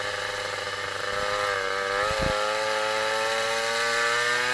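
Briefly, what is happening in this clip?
Two-stroke engine of an MBK 51 moped (AV10 block with an ER1 cylinder, carburetion still being tuned) running under way.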